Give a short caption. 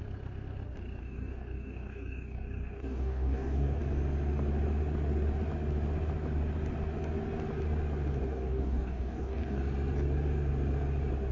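Land Rover Defender 90's Td5 five-cylinder turbo-diesel driving on a dirt track, a steady low rumble.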